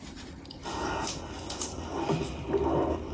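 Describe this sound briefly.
Handling of a plastic jelly cup: its peeled plastic film lid crinkles and rustles, with small clicks of a metal spoon against the cup.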